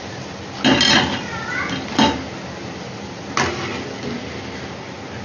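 A wire spider skimmer clanks against a metal kadhai three times, about a second in, at two seconds and again past three and a half seconds, while fried potato bhajiye are lifted out of the hot oil.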